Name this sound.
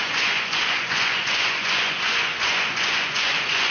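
audience applause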